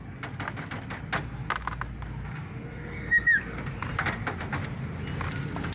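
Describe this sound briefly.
Asian pied starling (jalak suren) calling: a run of loud, short whistles and quick warbled notes, with scattered clicks between them.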